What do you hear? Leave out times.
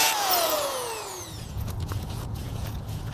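Cordless drill with a socket bit: three short trigger pulls.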